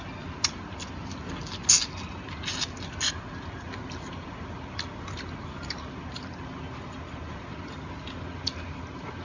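A person chewing a mouthful of food, with sharp crunchy clicks, several in the first few seconds and fainter ones scattered after.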